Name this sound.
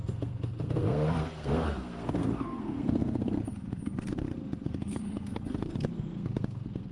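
motorcycle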